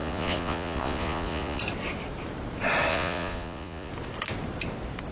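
Scattered small clicks and knocks of hand tools and metal parts being handled during motorcycle reassembly, with a brief scraping rustle about three seconds in.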